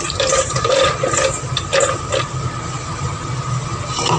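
Soaked, skinned black gram beans being tipped into a plastic blender jar: a few soft, scattered knocks and patters, several in the first two and a half seconds and one more near the end.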